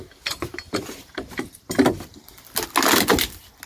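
A steel deck wrecker tool prying up old deck boards: scattered knocks as its head strikes and bites the wood, then a longer creaking, cracking noise about three seconds in as a rotten board gives way under the lever.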